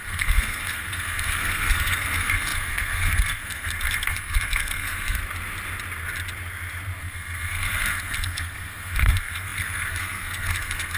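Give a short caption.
Hardtail mountain bike ridden fast down a dirt woodland trail, heard from a helmet-mounted camera: a steady rumble and hiss of tyres and passing air, with sharp knocks and rattles as the bike hits bumps.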